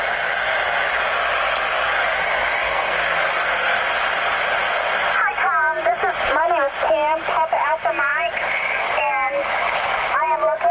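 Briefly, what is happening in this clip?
Static hiss from the speaker of a Ranger RCI-69FFC4 10-meter radio on receive.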